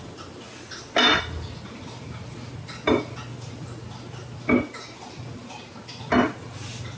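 Whole radishes set down one at a time on a ceramic plate: four short knocks about one and a half seconds apart, the first the loudest.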